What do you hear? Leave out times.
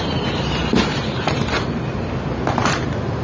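Cardboard box handled and set down on a concrete floor.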